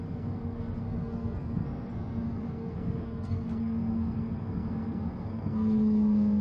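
Electric tram running steadily at about 27 km/h on street track, heard from inside: a constant motor hum over wheel-on-rail rumble, the hum swelling louder about five and a half seconds in.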